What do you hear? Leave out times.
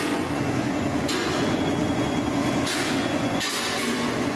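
Suspension being checked with the car on an alignment lift: a steady mechanical hum with about a dozen irregular metallic knocks.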